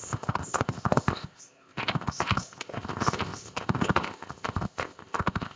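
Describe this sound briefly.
Hands squeezing and kneading a large mass of mixed slime, making quick runs of wet squelching and popping clicks with a couple of brief pauses.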